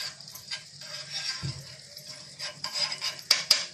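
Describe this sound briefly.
Butter sizzling as it melts and foams on a hot nonstick tawa over a low gas flame, with a steel spoon clicking and scraping against the pan as it spreads the butter around.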